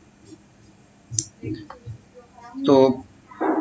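A man speaking Bengali in short phrases, with a single sharp click about one and a half seconds in.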